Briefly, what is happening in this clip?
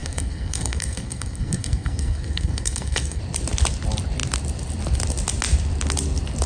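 Wood campfire crackling and popping irregularly.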